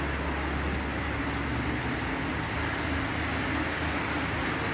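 Steady rushing of floodwater across a road, mixed with the engines of light trucks wading through it; a low engine hum fades about a second in.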